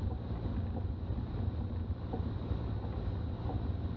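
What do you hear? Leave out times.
Toyota Land Cruiser BJ40's diesel engine running steadily while driving, under road and wind noise.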